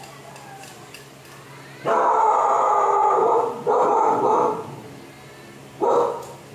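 A dog barking: one long drawn-out bark about two seconds in, then a shorter one and a brief one about two seconds later.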